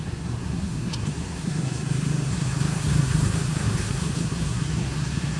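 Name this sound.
engine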